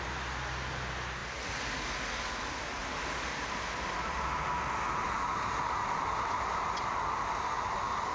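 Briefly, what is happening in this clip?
CRH high-speed electric trains passing at speed on a viaduct: a continuous rushing noise of wheels and air.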